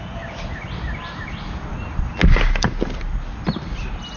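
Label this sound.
axe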